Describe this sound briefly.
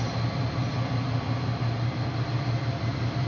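Freight diesel locomotives running as they move slowly away along the track, their engines making a steady low rumble.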